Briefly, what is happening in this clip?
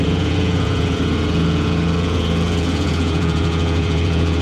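Ventrac 4500Z tractor's Kubota diesel engine running steadily at working speed, driving the KC220 stump grinder as its cutter wheel chews through a stump and throws wood chips.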